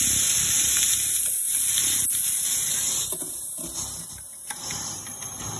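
Pork ribs sizzling in a hot stainless-steel oval pan: a steady high hiss with a few faint pops, easing slightly in the second half.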